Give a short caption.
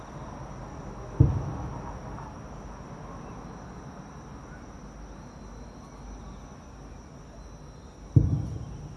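Aerial firework shells bursting.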